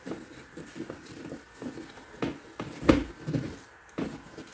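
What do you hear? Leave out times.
Moulded plastic mud flap being fitted against the wheel arch liner and a screw driven in by hand with a screwdriver: scattered soft taps, clicks and rubbing of plastic.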